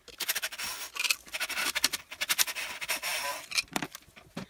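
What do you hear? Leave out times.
Screwdriver prying the plastic cover plate off a wall light switch.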